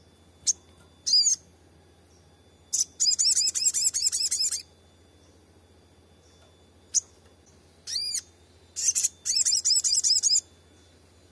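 Olive-backed sunbird singing: two bursts of rapid, high-pitched repeated notes, each about a second and a half long, each led by a sharp single note and a short phrase.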